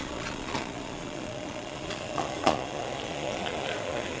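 OO gauge Hattons P class model locomotive running along the track: a faint steady running sound with a few light, irregular clicks from the wheels on the rails.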